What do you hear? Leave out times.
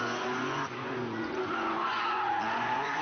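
A small car's engine revving up and dropping back several times as it slides hard through turns, with tyres squealing.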